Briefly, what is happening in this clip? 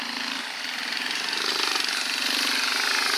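Several mini bike engines racing, their pitch rising and falling over and over as riders accelerate and ease off.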